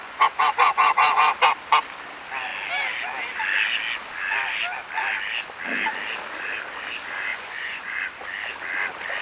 Seneffe, Belgium - Very quiet ambiance at the canal
Near an old and disused canal, birds are searching food in the water : Common Moorhen, Eurasian Coot, Mallard, unhappy geese. Ambiance is very very quiet during the winter beginning.